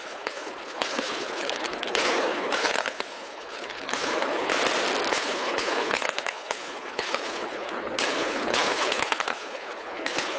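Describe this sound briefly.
A fireworks display: aerial shells bursting in quick succession, many sharp bangs with crackling between them and no pause.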